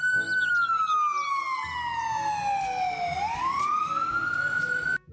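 Ambulance siren wailing: a rising sweep, a long slow fall in pitch, then another rise, cutting off suddenly near the end.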